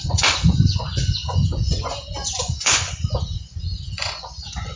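Two sharp snaps about two and a half seconds apart, the second louder, from a toy magazine rifle being fired. Low rustling and thumps of the player moving with the gun run under them.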